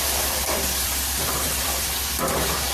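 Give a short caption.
Potato bites sizzling in hot oil in a steel kadhai while being deep-fried.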